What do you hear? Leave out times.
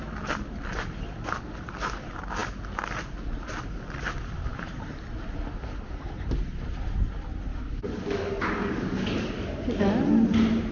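Footsteps walking at a steady pace on a garden path, with wind rumbling on the microphone.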